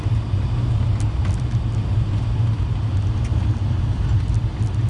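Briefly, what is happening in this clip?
Steady low rumble of a moving vehicle's engine and tyre noise, heard from inside the cabin.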